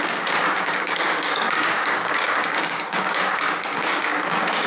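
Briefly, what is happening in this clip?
Marble machine running, with marbles rolling and clacking along its mini golf tracks and lift in an unbroken patter of small clicks and knocks.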